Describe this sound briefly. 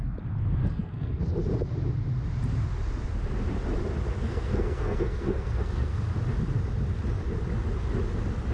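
Steady wind rumble on the microphone mixed with the rush of breaking surf and whitewater around a surfboard as it rides a wave.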